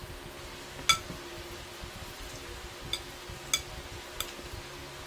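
Metal forks clinking against a ceramic plate while eating noodles: four sharp, ringing clinks, the first and loudest about half a second in, over a steady low hum.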